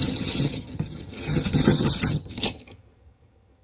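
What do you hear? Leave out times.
Hands rummaging through a box of loose costume jewelry, metal pieces jingling and clinking against each other.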